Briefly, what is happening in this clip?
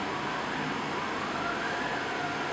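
Ameribot 720 robot vacuum cleaner running in edge-cleaning mode: its suction motor and brushes give a steady whirring hiss, with a high whine that wavers up and down in pitch.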